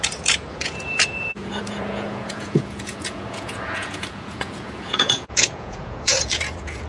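Light metallic clicks and clinks of a steel straightedge and feeler gauge blades being set on and worked across an aluminium cylinder head deck, checking it for flatness. The clicks come in scattered handfuls, loudest about five seconds in and again a second later.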